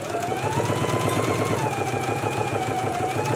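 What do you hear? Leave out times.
Electric sewing machine stitching a seam.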